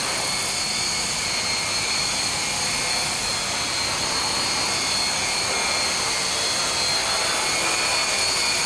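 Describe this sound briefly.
Art-Tech Falcon 3D electric RC helicopter flying: a steady, high-pitched motor and gear whine with the rush of the rotor blades.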